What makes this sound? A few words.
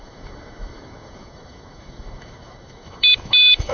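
signal tone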